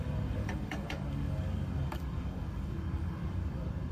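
A few light clicks and knocks from a plastic container and a takoyaki pan being handled as boiled instant noodles are portioned into the pan's cups: three close together about a second in, and another near the middle. Under them runs a steady low rumble of roadside traffic.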